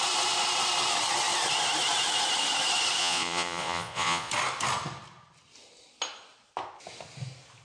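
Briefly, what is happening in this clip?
Cordless drill driving a hole saw through luxury vinyl plank flooring, cutting a round hole over the sewer pipe.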